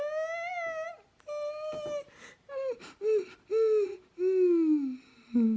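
A child's voice imitating a crying baby: two long, wavering wails, then a run of shorter sobbing cries that fall in pitch.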